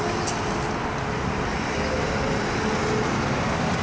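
Road traffic noise from cars passing on the street, a steady hum and rush.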